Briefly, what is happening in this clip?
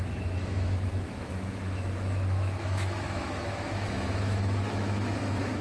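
Road traffic.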